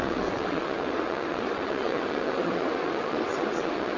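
Steady, loud background noise with no clear rhythm or tone, and faint voices under it.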